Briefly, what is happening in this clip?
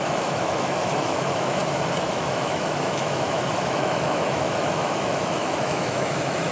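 Steady cabin noise of a Boeing 747-400 from a window seat by the wing: the hum of its GE CF6-80C2 turbofans mixed with the rush of air over the fuselage, as the jet descends toward landing.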